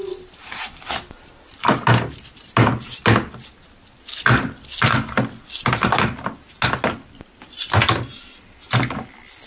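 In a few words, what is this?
toothbrush scrubbing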